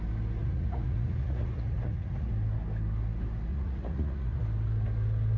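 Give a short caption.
Small fishing boat's outboard motor running underway, a steady hum.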